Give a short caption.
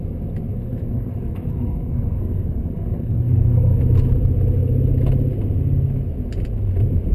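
E39 BMW M5's 4.9-litre V8 heard from inside the cabin under way, its note rising and falling with the throttle.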